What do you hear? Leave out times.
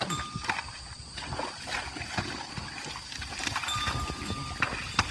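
Water buffalo pulling a plough through a wet rice paddy: hooves and the ploughshare squelching and sucking in the mud, with scattered irregular splats and knocks.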